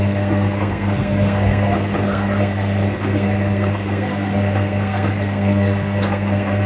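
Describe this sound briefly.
Gorenje WaveActive front-loading washing machine starting its cycle.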